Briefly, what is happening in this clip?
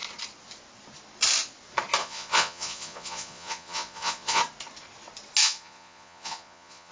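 Irregular small clicks, taps and clatter of a laptop's plastic case being taken apart with a small screwdriver: screws being worked, covers and parts handled and set down, with several quick flurries of clicks.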